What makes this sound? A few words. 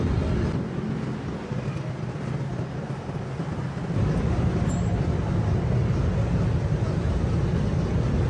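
impact wrench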